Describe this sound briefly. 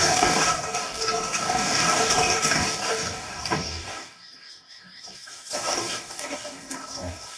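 Water pouring from a plastic watering can into upright PVC pipes, filling them with a steady splashing pour.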